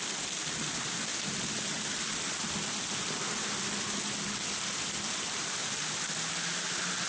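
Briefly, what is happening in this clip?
Freezing rain mixed with small hail coming down steadily: a continuous hiss sprinkled with fine ticks of drops and pellets striking.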